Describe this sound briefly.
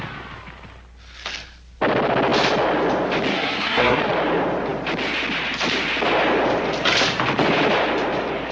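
Sustained machine-gun and small-arms fire, nearly continuous.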